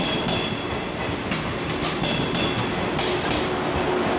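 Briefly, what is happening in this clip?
583 series electric train rolling slowly along the platform, its wheels clicking in pairs over the rail joints under a steady running rumble, with a faint metallic ring on some of the clicks.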